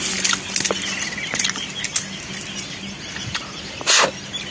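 Small clicks and rustles of ripe camachile (Manila tamarind) pods being split and peeled by hand, with one louder sharp crack about three and a half seconds in.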